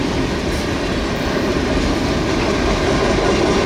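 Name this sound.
freight train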